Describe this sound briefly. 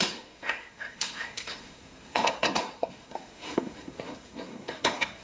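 Screwdriver and a steel blank cover plate on a metal electrical box: scattered metal clicks and scrapes as the cover screws are backed out.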